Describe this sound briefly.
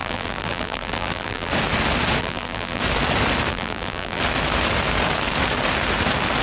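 Steady rain falling and splashing on hard surfaces, with scattered sharper drop taps over a low steady rumble.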